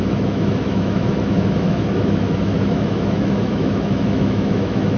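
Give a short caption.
A steady mechanical hum with a low rushing noise, like a motor or fan running, holding an even level throughout.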